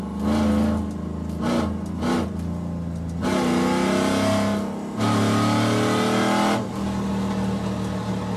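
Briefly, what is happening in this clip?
Cammed LS V8 of a single-cab Chevrolet Silverado with tube headers and a near straight-pipe exhaust, heard from inside the cab.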